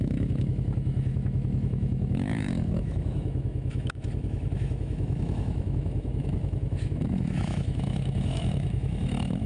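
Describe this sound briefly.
Off-road vehicle engine idling loudly close to the microphone, with a few brief revs and a couple of sharp clicks.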